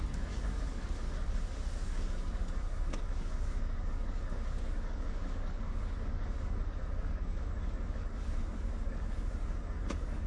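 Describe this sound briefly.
Scania truck's diesel engine running steadily at low speed, heard from inside the cab as it rolls slowly.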